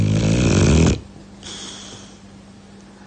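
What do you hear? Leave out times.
English bulldog snoring in its sleep.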